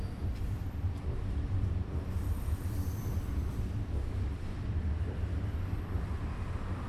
Ostrava-Mariánské Hory a Hulváky, Česká republika - Pod ten most
Under the railway bridge.